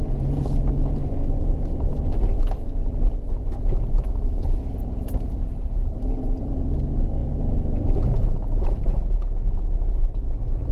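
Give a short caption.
Off-road vehicle's engine running as it drives over sand and stones, its note rising and falling with the throttle, with knocks and rattles from the bodywork over the rough track.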